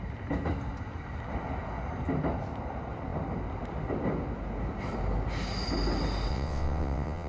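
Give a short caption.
Electric commuter train running at about 60 km/h, heard from inside the driver's cab.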